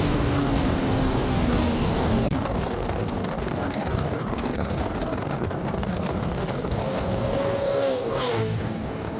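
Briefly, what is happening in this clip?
Two modified Ford Mustangs, one fitted with a ProCharger F-1A supercharger and one with a single turbo, at full throttle in a 60-to-160 mph highway roll race. The engine pitch climbs steadily under hard acceleration, with heavy wind rush on the outside-mounted microphone.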